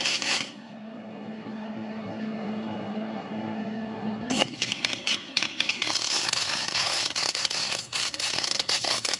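Electric arc welding on steel tubing: the arc crackles and sizzles for about a second, a steady hum follows, then a longer run of crackling starts about four seconds in.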